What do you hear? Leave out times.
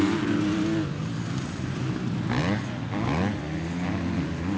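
Motocross bikes racing on a dirt track, their engines revving hard, with the pitch climbing and dropping again and again as the riders work the throttle through jumps and corners.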